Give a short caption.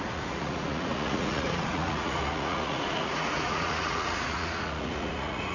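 Road traffic heard from inside a moving car: a steady hum of engine and road noise, with other vehicles close around.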